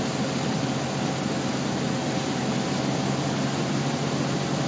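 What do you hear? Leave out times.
Towing boat's engine running steadily at speed, mixed with a constant rush of wake and wind noise.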